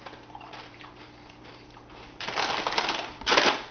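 Crinkly plastic snack bag rustling in two bursts in the second half, the second shorter and louder, over a faint steady hum.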